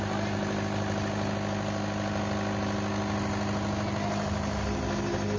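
Engine of a trailer-mounted generator set running steadily at idle, a low hum with an even firing rhythm. Near the end the lowest part of the sound grows stronger.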